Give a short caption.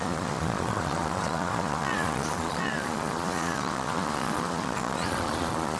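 Outdoor ambience: a steady low background rumble with scattered faint bird calls, a few short high chirps and quick downward notes.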